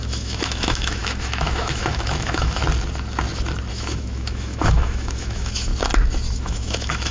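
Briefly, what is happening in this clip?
Blocks of gym chalk crushed and crumbled between bare hands: irregular dry crunching and crackling, with several louder crunches as chunks give way.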